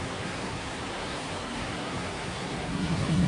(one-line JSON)
{"title": "Rende 2nd Rd., Bade Dist. - Thunderstorms", "date": "2017-08-27 17:53:00", "description": "Thunderstorms, wind, rain, Zoom H2n MS+XY", "latitude": "24.94", "longitude": "121.29", "altitude": "141", "timezone": "Asia/Taipei"}